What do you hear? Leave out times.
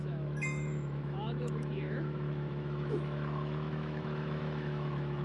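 Boat engine running steadily underway, a constant low drone.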